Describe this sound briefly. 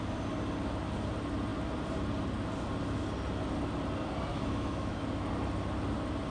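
Electric Cercanías commuter train pulling away.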